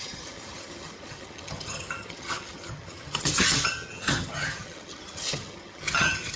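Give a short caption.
Irregular knocks and thunks of wood blocks and metal on a concrete floor as a heavy dually rear axle is shifted and propped up on wood, a few of the hits giving short metallic rings.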